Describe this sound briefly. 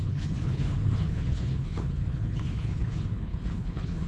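Steady low rumble of wind and handling noise on a carried action camera's microphone.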